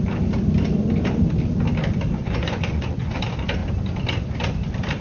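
Light, irregular clicking and ticking of a hand-set wooden kinetic sculpture: rods, discs and homemade wire springs knocking and rattling as the piece oscillates. The clicks come more thickly about halfway through.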